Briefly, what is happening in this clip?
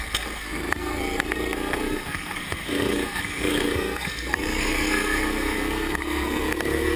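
Electric go-kart's drive whining, heard onboard: the pitch climbs steadily along each straight and drops away several times as the kart slows for the corners.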